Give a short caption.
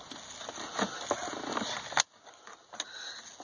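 Plastic bone tool prying and scraping at the small plastic caps on a Volvo 240's lower dash panel: irregular small clicks and rustling.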